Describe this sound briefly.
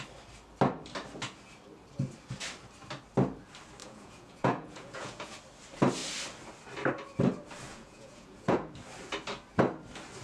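A wooden rolling pin rolling out thin pizza dough on a kitchen table, with many sharp knocks at irregular intervals as the pin bumps and is pressed down, and a few brief rubbing hisses as it slides over the floured dough.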